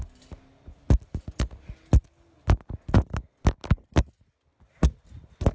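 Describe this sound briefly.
Handling noise from a phone being jostled and knocked about.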